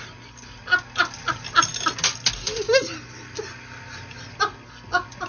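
A person laughing hard in runs of short, quick bursts, near breathless.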